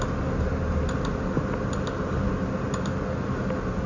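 Light clicking at a computer, four quick double clicks about a second apart, over a steady low hum from the recording setup.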